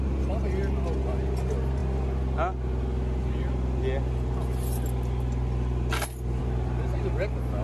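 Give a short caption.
Three-cylinder diesel engine of a Kubota RTV 900 utility vehicle running under way, heard from the driver's seat.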